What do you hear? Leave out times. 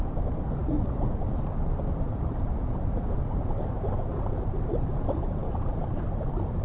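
Steady low underwater rumble of moving water, with faint scattered ticks.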